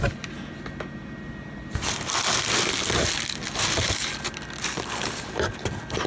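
Honeycomb kraft-paper packing wrap crinkling and rustling as it is pulled aside in a cardboard box. The crinkling is loudest from about two seconds in for roughly two seconds, then gives way to lighter rustles and small taps.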